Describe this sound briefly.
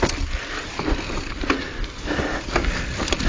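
Mountain bike ridden fast down a dirt trail: tyres running over dirt and the bike rattling.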